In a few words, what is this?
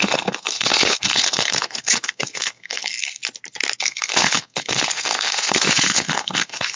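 card pack wrapper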